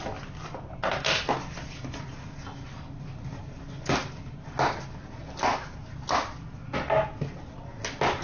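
Trading-card packaging and a hard plastic card holder being handled and set down on a glass counter: about a dozen sharp, irregular clicks and knocks.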